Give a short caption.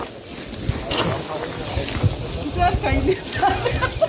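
Group of hikers' voices at a distance, mixed with scattered footsteps and scuffs on a dry, steep forest slope.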